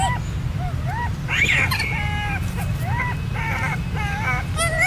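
Baby rhesus macaque calling: a run of short, high coos and squeaks, each rising then falling in pitch, about three a second. A louder rising squeal comes near the end.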